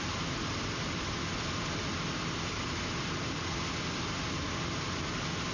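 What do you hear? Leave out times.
American Champion Super Decathlon's four-cylinder Lycoming engine and propeller running steadily in cruise, with air rushing past, heard inside the cockpit.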